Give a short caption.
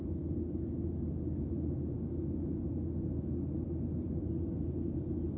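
Steady low rumble of a Boeing 737's engines and airflow heard from inside the passenger cabin in flight after takeoff.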